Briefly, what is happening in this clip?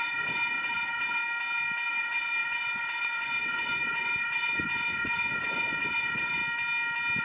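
Railway level crossing warning bell ringing steadily, its strokes running together into one continuous ringing while the barrier arms are down: the crossing is signalling an approaching train.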